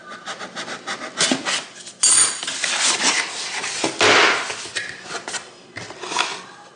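Cardboard packaging being unpacked: scissors scraping and cutting along the box's seal, then cardboard rubbing and sliding as an inner box is drawn out and opened. One loud knock just after four seconds in stands out from the handling.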